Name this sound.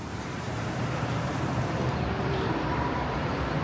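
traffic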